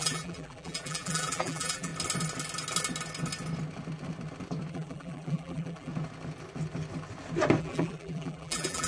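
Kitchen knife slicing through raw chicken breast on a plastic chopping board, with a few sharp knocks of the blade against the board near the end. A steady low hum runs underneath.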